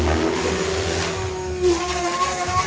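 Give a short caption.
Electric Goblin 500 RC helicopter in 3D flight.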